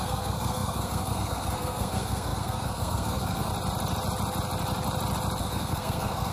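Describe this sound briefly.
Buell 1125R's Rotax V-twin idling steadily on its stock exhaust, the engine's mechanical clatter heard over the exhaust.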